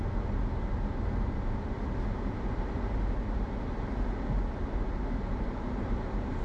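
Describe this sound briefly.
Steady road and running noise inside the cabin of an 11th-generation Honda Civic e:HEV as it drives, heaviest in the low end.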